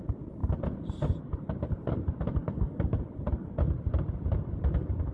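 Fireworks going off: a rapid, continuous series of sharp bangs and crackles over low booms.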